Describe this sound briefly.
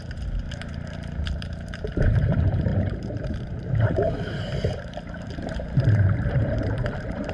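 Underwater sound of a diver breathing through a regulator.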